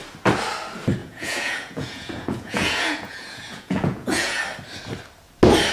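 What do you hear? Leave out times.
Sandbag workout sounds.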